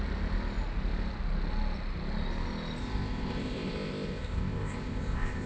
Traffic Sound, Old small streets, Narrow channel, Binaural recordings, Zoom H6+ Soundman OKM II
Shanghai, China, December 2013